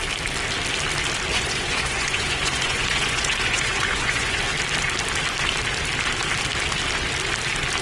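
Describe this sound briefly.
Water boiling.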